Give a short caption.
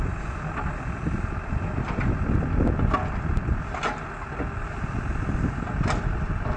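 Backhoe's diesel engine running as it digs.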